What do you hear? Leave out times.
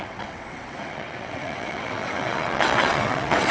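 Toyohashi Railway 3200-type street tram moving off along street track.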